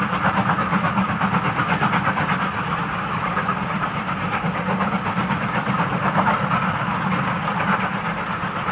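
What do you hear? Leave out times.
Two steam locomotives double-heading a passenger train, heard working from a distance: a steady rushing noise of exhaust and running gear, with no separate beats standing out.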